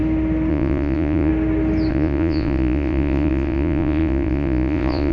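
Roll-on/roll-off ferry's engines running with a steady, loud hum as the ship pulls away from the wharf. A few short, high chirps come twice about one and a half seconds in and twice more near the end.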